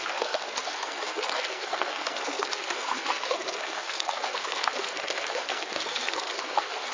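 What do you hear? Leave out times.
Shallow forest stream flowing, a steady, unbroken babble of running water with fine, constant splashing.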